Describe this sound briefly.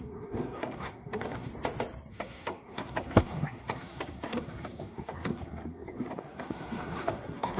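Mountain bike rattling and clattering as it rolls down a rough, rutted dirt trail.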